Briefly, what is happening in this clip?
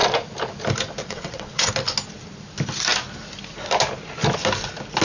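Irregular clicks, taps and light clatter of plastic cutting plates and small metal dies being picked up and set down on a die-cutting machine's platform.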